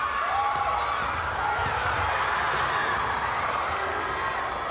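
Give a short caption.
Gym sound of a basketball game in play: sneakers squeaking on the hardwood court and a basketball bouncing, over steady crowd chatter.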